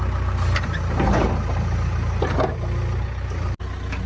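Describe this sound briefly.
JCB 3DX backhoe loader's diesel engine idling just after starting.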